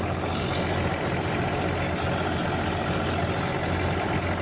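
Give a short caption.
Al-Ghazi tractor's diesel engine running steadily under load, driving a wheat thresher through its PTO.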